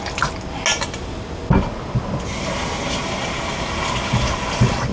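A few clicks and a thump as a stainless steel mixing bowl is handled at the sink, then a kitchen tap runs water into the bowl for about two and a half seconds before shutting off, thinning the fish paste.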